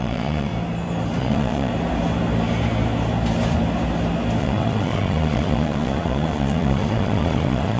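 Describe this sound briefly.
Steady low machine hum: a constant drone over an even noise, unchanging throughout.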